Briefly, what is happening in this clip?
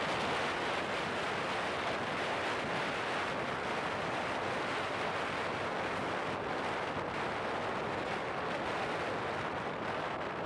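Steady rush of wind on a phone microphone held by a passenger on a moving motorcycle, with road and engine noise underneath.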